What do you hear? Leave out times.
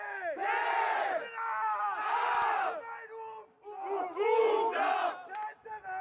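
A group of men chanting together in a victory celebration.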